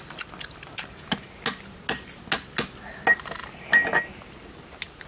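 Cooked crab shells being cracked and bitten open by hand and mouth: a dozen or so sharp cracks and clicks at irregular intervals.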